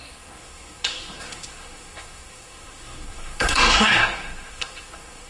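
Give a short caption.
Hand tools clicking and knocking against a tractor's drain bolt and axle housing as the bolts are worked with a wrench: a few sharp separate clicks.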